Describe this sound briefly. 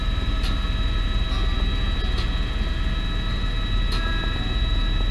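Tour helicopter in cruising flight heard from inside the cabin: a steady drone of rotor and turbine noise with a constant high whine.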